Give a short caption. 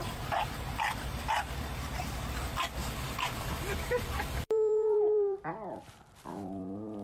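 A Staffordshire bull terrier makes a few short whining sounds.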